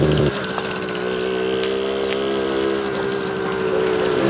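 Small engine of a motorized ice-cream tricycle running steadily with a buzzing drone, its pitch rising briefly near the end.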